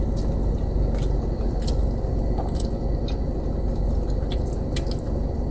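Close-up chewing of a mouthful of fried fish sandwich, with scattered small wet clicks from the mouth, over a steady low hum.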